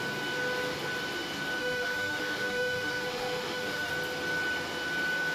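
A machine running steadily: a high, constant whine over an even hiss, with a lower tone that comes and goes.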